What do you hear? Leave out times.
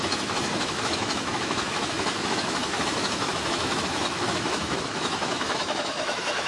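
Janta Express passenger train running at speed, heard from an open coach door: a steady rush of wheel-on-rail noise and wind alongside a long line of goods wagons on the next track.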